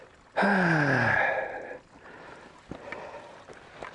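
A hiker's loud breathy sigh with a falling pitch, under a second long, the puff of effort on a steep uphill climb; then faint footsteps on the trail.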